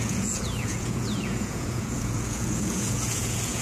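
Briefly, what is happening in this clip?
Outdoor background: a steady low hum, as of distant traffic or machinery, with light wind on the microphone. A few faint high chirps sweep downward, and there are a few sharp clicks.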